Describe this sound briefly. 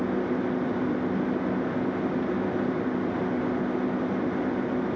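Steady drone of a ship's diesel engine, with a constant low hum over an even rush of noise.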